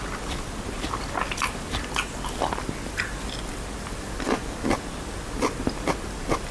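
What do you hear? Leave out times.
A person chewing a mouthful of fried noodles close to the microphone.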